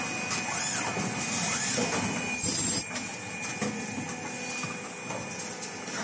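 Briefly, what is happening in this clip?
Automatic N95 cup-mask production line running: a steady mechanical clatter of clicks and knocks under a constant high whine.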